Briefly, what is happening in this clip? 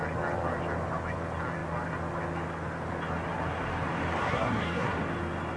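Boeing 787's GE jet engines running at taxi idle as the airliner rolls slowly along the runway.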